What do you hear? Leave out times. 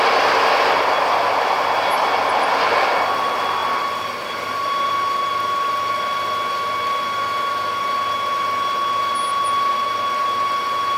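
Ship's machinery running with a steady high whine as a large car ferry berths.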